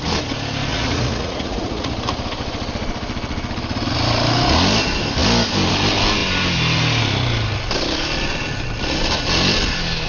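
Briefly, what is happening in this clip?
Yamaha Banshee 350's two-stroke twin engine revving up and down repeatedly while being ridden.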